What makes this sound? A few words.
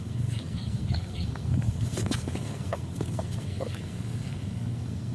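animal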